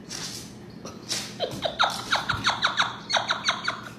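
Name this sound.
squeaks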